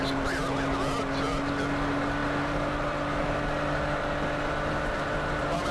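Can-Am Maverick X3 side-by-side under way at a steady speed. Its turbocharged three-cylinder engine runs at an even, unchanging pitch over a constant rush of tyre and wind noise.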